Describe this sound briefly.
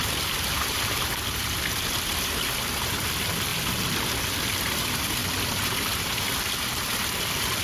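Small stone garden waterfall spilling steadily into a pond, a continuous splashing rush of water.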